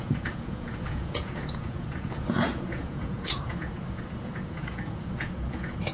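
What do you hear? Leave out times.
A handful of faint, sharp clicks of sprue cutters snipping plastic model parts from the sprue.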